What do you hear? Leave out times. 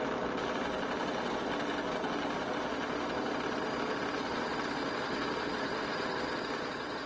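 A machine-driven 27/64-inch twist drill cutting a tap-drill hole for a 1/2-13 thread into a cast iron cylinder. It runs loud and steady, with a hissing cutting noise.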